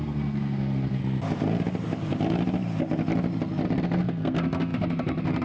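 Mitsubishi Lancer Evo 6 rally car's turbocharged four-cylinder engine running hard under load. The engine note changes abruptly about one and a half seconds in. After that a rapid, sharp crackling runs over the engine sound.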